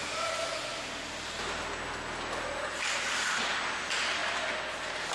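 Ice hockey game noise in a rink: a steady wash of skating and play sounds with four sharp knocks, the second half of it about a second apart.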